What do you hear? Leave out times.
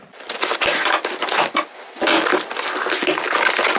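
Product packaging being unpacked: a cardboard box handled with a few light knocks.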